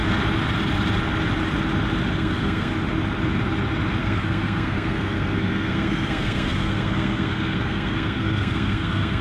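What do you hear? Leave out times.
A Claas Jaguar 850 forage harvester chopping maize for silage, its engine and chopping drum running steadily under load, together with the engine of the John Deere tractor pulling the silage wagon alongside.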